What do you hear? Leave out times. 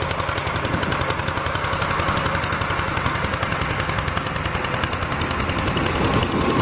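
CC 201 diesel-electric locomotive (GE U18C type) running under power as it pulls its train away.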